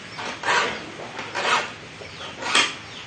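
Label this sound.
saw file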